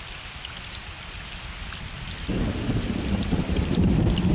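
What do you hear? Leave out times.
Gentle rain falling on a lake, with distant thunder rumbling low.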